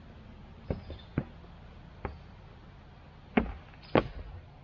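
Footsteps of Red Wing Iron Ranger leather work boots on bare boulders: about seven irregular, short knocks as the walker steps from rock to rock, the loudest two past the middle.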